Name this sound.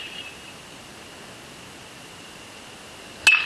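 baseball bat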